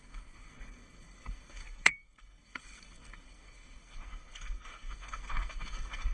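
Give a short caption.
Mountain bike riding down a rocky trail, heard from a helmet-mounted camera: tyres crunching and bumping over rock and loose stones, the bike rattling, and a low rumble of wind on the microphone. A single sharp click.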